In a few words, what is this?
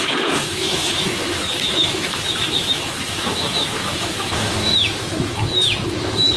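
bird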